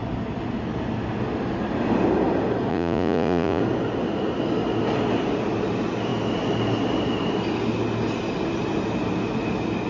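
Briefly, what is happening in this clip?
New York City subway train moving through the station.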